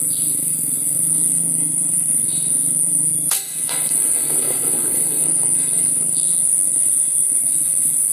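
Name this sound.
air rifle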